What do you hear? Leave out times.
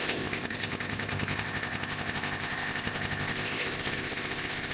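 Engine of a machine-driven firewood splitter running steadily.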